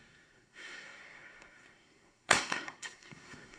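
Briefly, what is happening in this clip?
Paper sounds from a notepad.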